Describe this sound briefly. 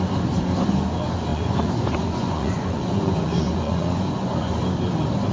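Indistinct low murmur of several men talking quietly over a steady low rumble, with no clear single voice.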